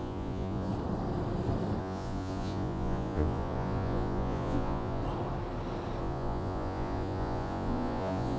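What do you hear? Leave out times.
A tipper lorry's diesel engine running steadily, heard from inside the cab as the lorry shunts slowly round a tight turn. A few sharp clicks and knocks sound over it.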